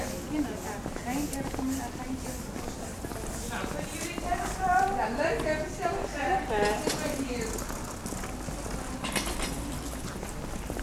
Dorpstraat, Zoetermeer
Shopping street, bicycles
Zoetermeer, The Netherlands